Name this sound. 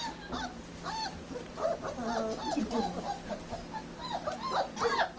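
puppy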